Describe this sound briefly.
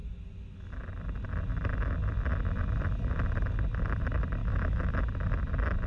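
Boeing 737-800's CFM56-7B turbofan engines heard from inside the cabin.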